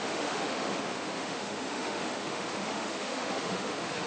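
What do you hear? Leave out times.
Torrential rain of a tropical storm pouring down.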